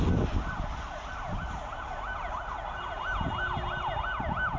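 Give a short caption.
Emergency vehicle siren in a fast yelp.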